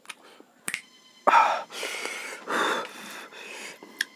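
Dry, crisp roti being broken and crumbled between the fingers: a few sharp clicks, then three louder crackling bursts in the middle, and one more click near the end.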